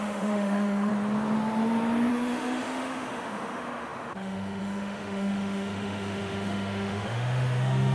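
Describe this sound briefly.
Lamborghini Aventador's naturally aspirated 6.5-litre V12 running at low speed in traffic.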